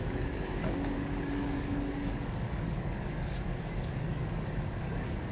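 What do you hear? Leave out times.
Steady low engine rumble, like motor traffic or an engine running close by, swelling somewhat in the latter half.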